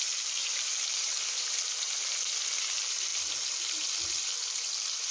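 Pieces of pigtail deep-frying in hot oil in a black pot: a steady, dense sizzle with fine crackling.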